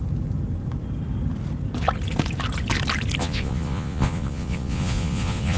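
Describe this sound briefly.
Hands crumbling and dipping wet sand-cement chunks in a basin of water: sloshing and trickling, with scattered splashes as crumbled pieces drop in.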